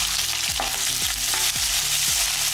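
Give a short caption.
Chopped small onions and curry leaves sizzling in hot sesame oil in a nonstick kadai, a steady frying hiss, with a wooden spatula stirring them through the oil.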